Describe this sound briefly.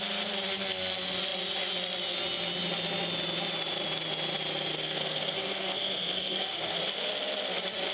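Quadcopter's four electric motors and propellers running, picked up by the GoPro on board. The pitch rises and falls again and again as the throttle changes during agile flying.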